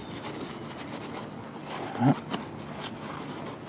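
Paper towel rustling and rubbing as a handlebar lever's metal pivot bolt is wiped clean of old grease. About two seconds in, a short rising tone stands out briefly.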